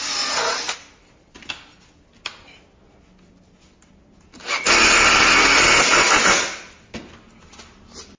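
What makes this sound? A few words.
drill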